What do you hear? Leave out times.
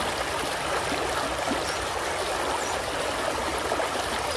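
Shallow creek water running over stones in a riffle: a steady, unbroken rushing babble.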